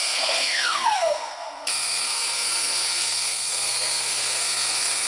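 Miter saw motor whining at speed, then spinning down with a falling whine about a second in. From about two seconds in, a portable table saw runs steadily as a small white oak log is ripped through its blade.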